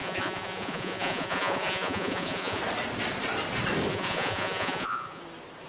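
Birds calling over a dense crackling, rustling background full of sharp clicks. About five seconds in this stops abruptly, leaving a quieter background and a single short bird call.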